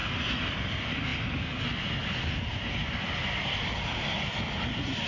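A regional jet's rear-mounted turbofan engines running steadily, a loud jet hiss over a low rumble, as the airliner rolls along the runway.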